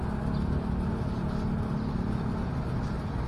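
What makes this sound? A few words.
traffic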